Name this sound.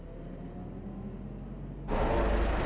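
sound effect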